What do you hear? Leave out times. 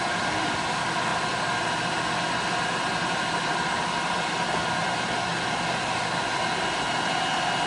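Studer S20 CNC cylindrical grinder running with its grinding wheel spinning: a steady whine of several held tones over an even hum.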